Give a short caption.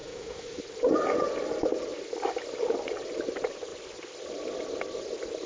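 Muffled water sloshing and bubbling picked up by a camera held underwater, with scattered small clicks and a few stronger surges of bubbles.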